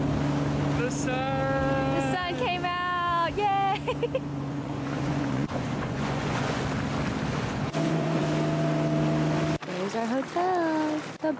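Motorboat engine running with a steady low drone under a constant rush of water and wind as the boat cruises over the lake. A voice sounds in drawn-out, held tones about a second in.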